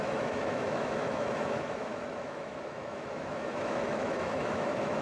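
Steady engine and road noise inside the cab of a Hino Profia truck on the move, with a steady hum, easing slightly about halfway through.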